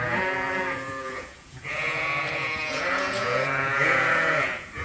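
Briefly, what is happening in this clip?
A flock of Suffolk ewes and lambs bleating, many calls overlapping one after another, some low-pitched and some higher.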